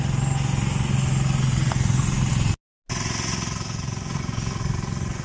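A steady low engine hum, like a small motor running at a constant speed, with no rise or fall in pitch. It cuts out completely for a moment a little past halfway.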